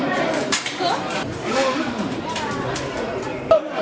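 Voices talking in a room, with several sharp clicks and knocks and a louder knock near the end.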